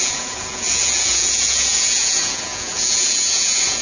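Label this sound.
hiss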